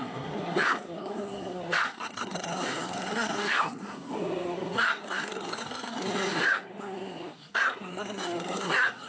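Small dog growling steadily, breaking into sharp barks roughly once a second without stopping the growl.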